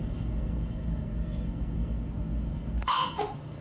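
A steady low hum, then about three seconds in it cuts off and a loud, brief, high-pitched cry breaks in, followed by two shorter cries near the end.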